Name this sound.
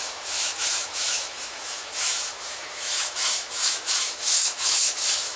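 rubbing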